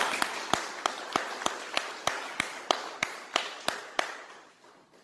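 Applause thinning out to a single person's steady hand clapping, about three claps a second, which fades and stops a little past three and a half seconds in.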